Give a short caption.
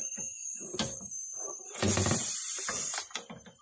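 Gas torch flame hissing steadily while heating a rusted wheel hub, with scattered metal knocks and clunks from working a hydraulic puller against the axle.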